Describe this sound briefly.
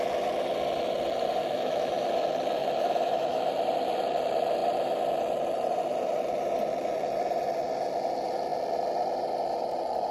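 Simulated truck engine sound from the Das Mikro TBS Mini sound module in an RC scale GAZ-66, a steady idle-like engine note with a knocking rattle. It grows gradually louder as the truck crawls closer.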